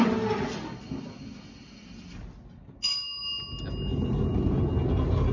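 A sharp metallic clang about halfway through, ringing for about a second, as a loaded pallet is worked onto a box truck's metal liftgate, followed by a low rolling rumble.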